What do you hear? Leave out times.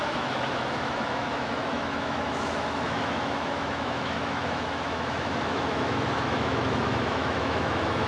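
Truck-mounted Bruks 1006 ST wood chipper and its separate 720 hp engine running steadily, chipping logging residue.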